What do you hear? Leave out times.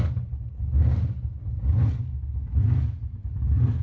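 Supercharged, methanol-fuelled hot-rod engine running at low speed, heard from inside the cab.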